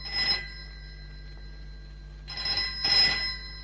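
Desk telephone bell ringing twice, each ring lasting a second or two: an incoming call, answered just afterwards.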